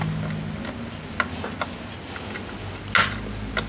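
Scattered small clicks and taps of hardware being handled and fitted by hand, with one sharper click about three seconds in.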